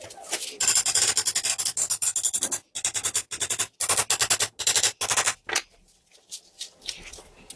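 Abrasive scraping strokes worked by hand on a knife in progress: a quick run of short rasping strokes, then several slower, separate strokes.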